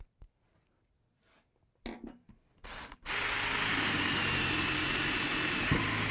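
A cordless drill boring a 3/8-inch spade bit into a thick block of wood. A few clicks and handling noises come first, then from about halfway a steady high motor whine over the rasp of the bit cutting, with a single knock near the end.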